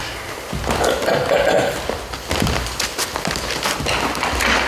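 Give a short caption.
A person walking up and sitting down in a chair: footsteps, the chair shifting, and scattered knocks and thunks.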